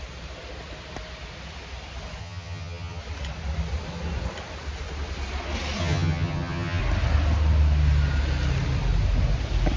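Low rumbling outdoor street noise, building over the second half and loudest near the end, then cutting off suddenly.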